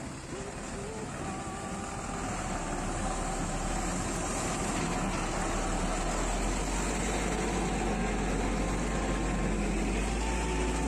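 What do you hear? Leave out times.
Diesel truck engine running as the truck creeps past through water-filled potholes.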